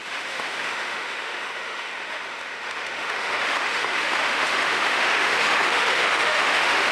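Audience applause that starts suddenly and grows louder through the second half, loudest near the end.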